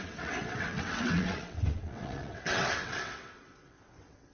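Tap water running and splashing over a large metal serving tray being rinsed in a sink, with a knock of the tray about two seconds in; the splashing dies away in the last second or so.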